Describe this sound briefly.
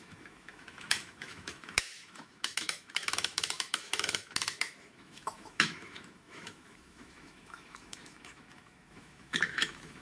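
LEGO Duplo plastic bricks and crane parts being handled and clicked together: scattered sharp plastic clicks.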